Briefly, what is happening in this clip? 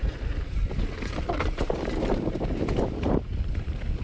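Downhill mountain bike riding fast over a dirt and gravel trail: steady wind buffeting the microphone with tyre rumble, and scattered clicks and rattles from the bike over the bumps.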